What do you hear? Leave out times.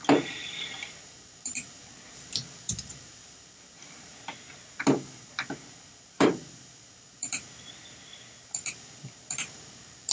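Computer mouse clicks: about fifteen short, sharp clicks at uneven spacing, some in quick pairs, a few with a duller thump.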